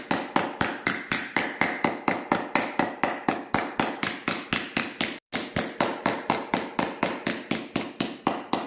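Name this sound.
hammer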